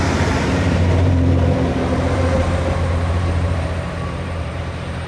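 JR Kyushu KiHa 40-series diesel railcar running under power as it pulls away along the platform. Its low engine hum and the wheel and rail noise are loudest about a second in, then fade steadily as the train moves off.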